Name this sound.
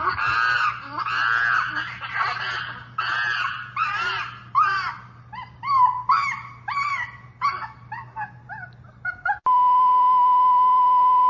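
chimpanzee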